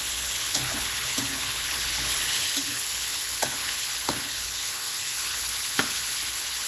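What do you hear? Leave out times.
Native chicken pieces frying in a wok with a steady sizzle.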